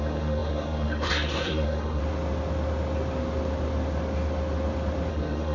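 Compact farm tractor's engine running steadily as it drives slowly, with a brief high squeak about a second in.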